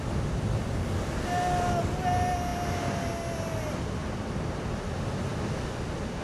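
Steady rushing of surf and breaking waves. About one and a half seconds in, a long held yell, broken once, sags slightly in pitch as it fades out.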